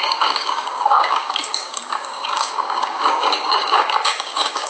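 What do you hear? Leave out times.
Close mouth sounds of chewing dry cornstarch: a dense, continuous crackling and squeaky crunching as the powder is worked in the mouth.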